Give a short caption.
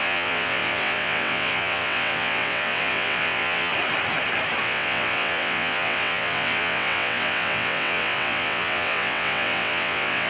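Heavy rain pouring down in a steady, even downpour, splashing on wet ground and roofs.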